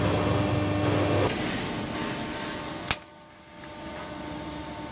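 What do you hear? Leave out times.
Hydraulic press brake running a cycle.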